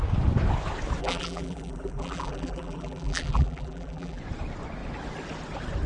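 Wind buffeting the microphone in gusts on a small fishing boat, heaviest in the first second, over a wash of water, with two short sharp clicks a little after one second and at about three seconds.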